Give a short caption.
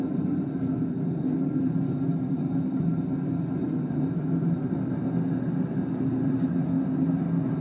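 Gas-fired backyard foundry furnace, made from an old gas cylinder, running with its burner blasting flame through the body and out the top: a steady low rush of burning gas.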